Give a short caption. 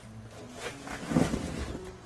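Mandarin oranges being tipped and taken out of a cardboard box, knocking and rolling onto the floor among the cardboard's scraping. The knocks are irregular.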